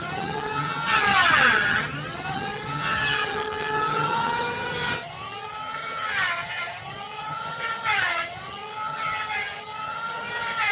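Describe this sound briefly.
Electric hand planer running and cutting wood, its motor whine dipping in pitch and recovering over and over as the blade bites on each pass.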